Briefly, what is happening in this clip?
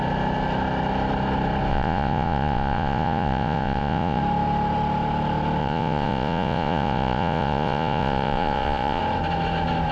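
Formula Vee race car's air-cooled Volkswagen flat-four engine running hard.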